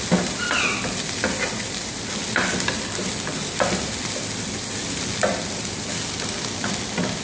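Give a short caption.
Chopped onions sizzling in hot oil in a nonstick frying pan, with a steady hiss. A wooden spoon stirs them, scraping and knocking against the pan at irregular intervals.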